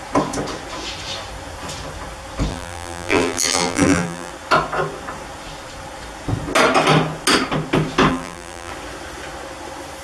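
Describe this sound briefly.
Irregular metallic clicks and knocks in clusters from a steel handle lock being fitted to a door handle.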